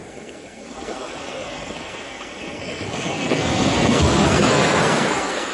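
Small sea wave breaking and washing up over wet sand at the water's edge. It swells to its loudest about four seconds in, then fades.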